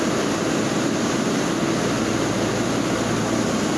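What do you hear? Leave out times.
Steady factory-floor machinery noise: a constant mechanical drone with a low hum, from plant equipment running around a conveyor line.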